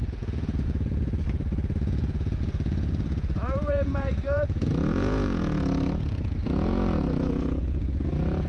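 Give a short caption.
Dirt bike engine revving up and dropping back again and again as it is ridden slowly over a steep, slippery mud trail, with knocks from the bike over the rough ground.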